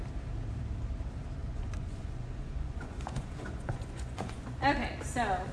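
Boot heels tapping on a hardwood dance floor in scattered footsteps over a steady low hum. A voice speaks briefly near the end.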